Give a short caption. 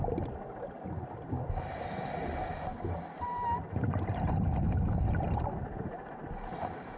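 Scuba diver breathing through a regulator underwater.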